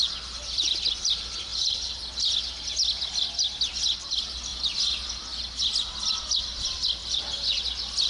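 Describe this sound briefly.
A dense, unbroken chorus of quick, high chirps from many small birds.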